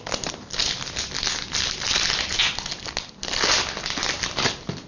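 Foil Pokémon Surging Sparks booster pack crinkling as it is handled and torn open: a run of crackly rustles that dies away near the end.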